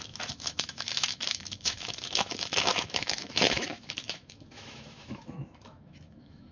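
Foil wrapper of a Topps Chrome baseball card pack being torn open and crinkled: dense crackling for roughly the first half, then only faint handling of the cards.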